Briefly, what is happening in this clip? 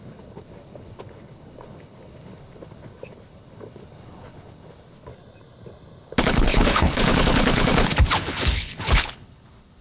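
Rapid automatic gunfire in two long bursts.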